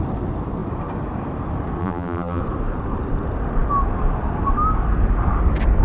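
Wind buffeting the action camera's microphone with a steady low rumble, over the hiss of bicycle tyres rolling on a rain-soaked road.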